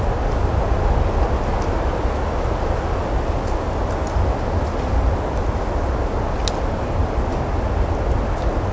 recorded on one of the paths in Morasko forest. Church bells coming form Suchy Las town, a truck climbing forest road made of concrete slabs, rumbling with its iron container, gusts of wind bring down a shower of branches and acorns. (roland r-07 internal mics)
Suchy Las, Poland